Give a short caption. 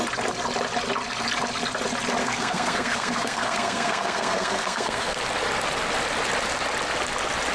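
Hot oil at about 300 degrees bubbling and sizzling hard in a propane turkey fryer pot as a whole turkey is lowered slowly into it. It is a steady, dense sizzle: the water in the bird boiling off on contact with the oil.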